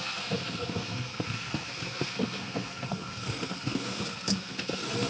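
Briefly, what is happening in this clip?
Water rushing and splashing along the hull of a sailing yacht under way, with gusty wind noise, continuous and unsteady throughout.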